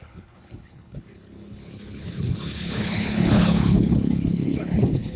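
A motor vehicle engine getting louder over a few seconds, loudest about three and a half seconds in, then fading, with voices around it.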